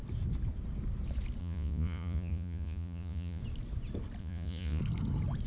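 Wind buffeting the microphone and water moving around a kayak, with small clicks and knocks from handling and a brief call about one and a half seconds in.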